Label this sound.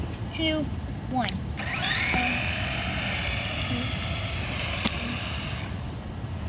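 RC car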